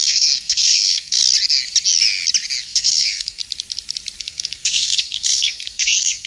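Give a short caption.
Swiftlets twittering: a dense, almost unbroken stream of rapid high chirps. This is a swiftlet lure-call recording of the kind played in swiftlet houses to draw the birds in to roost and nest.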